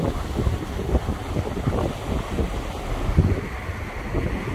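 Wind buffeting the microphone over the steady rush of churning wake water behind a motor yacht under way.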